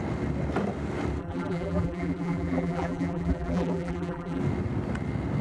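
Outboard motor of a coaching launch running steadily at cruising speed.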